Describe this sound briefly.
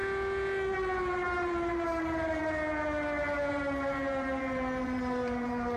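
Air-defense siren sounding in a repeating cycle.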